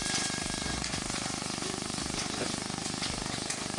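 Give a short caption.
Green chillies and garlic frying in hot oil in a kadai, sizzling as a steel ladle stirs them.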